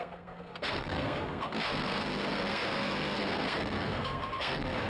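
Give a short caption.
Naval deck gun firing.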